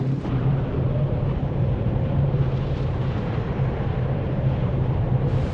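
Tornado roaring: a loud, steady rushing wind rumble with a low steady hum beneath it, growing brighter and hissier near the end.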